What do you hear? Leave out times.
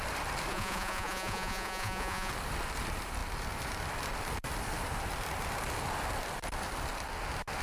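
Wind buffeting a helmet-mounted camera's microphone while riding a bicycle, a loud, steady rumbling rush with no break.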